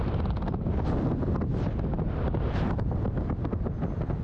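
Strong wind buffeting the microphone, a steady rush with rapid gusty flutter, as the skydiver flies under an open parachute canopy.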